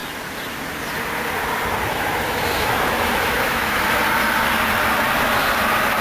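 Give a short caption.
Distant engine noise.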